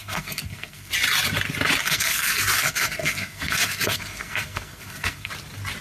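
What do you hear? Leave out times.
Trading-card triple-pack packaging being torn open by hand: scattered tearing, crinkling and scraping.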